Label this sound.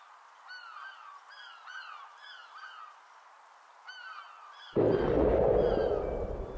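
birds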